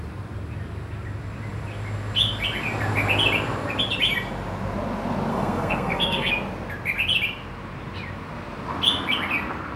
Koh Samui, birds in a courtyard
Koh Samui, oiseaux en cage dans une cour intérieure.